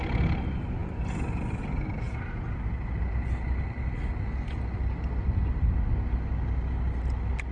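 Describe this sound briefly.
A steady low motor rumble.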